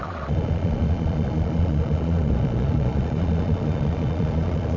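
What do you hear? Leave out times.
Pickup truck towing a loaded flatbed trailer.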